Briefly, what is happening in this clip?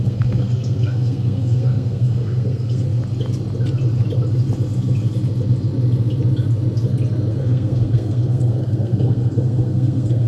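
Fish-room aeration: a steady low hum of aquarium air pumps with bubbling and dripping water from the tanks.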